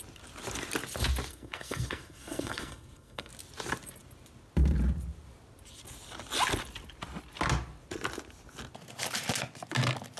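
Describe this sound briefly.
Groceries being unpacked by hand from a fabric backpack: packaging rustling and crinkling, with irregular knocks as boxes, cans and plastic tubs are set down on a table.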